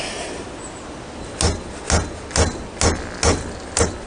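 A hammer tapping a steel chisel set in a cut groove on a seized, corroded screw in a bank of Kawasaki ZX-6R carburettors, to shock it loose. There are about six sharp metallic taps, roughly two a second, starting about one and a half seconds in.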